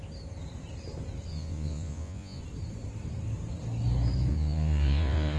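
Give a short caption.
Outdoor ambience of small birds chirping in many short, high calls.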